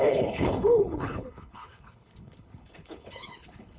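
A dog's short vocal noises, loudest in the first second and a half, made while she holds a red rubber ball in her mouth; a short high squeak follows about three and a half seconds in.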